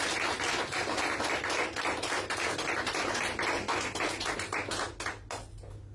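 Small audience applauding: a dense patter of hand claps that thins out to a few stray claps and stops about five and a half seconds in.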